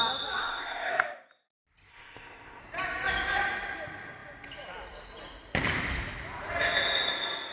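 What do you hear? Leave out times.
Indoor volleyball rallies in a gym hall: the ball being struck and bouncing, players calling out, and three short referee whistle blasts.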